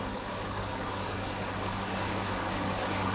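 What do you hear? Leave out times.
Heavy diesel engine of earth-moving equipment running steadily.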